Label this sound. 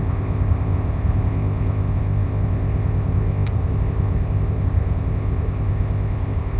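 transporter engine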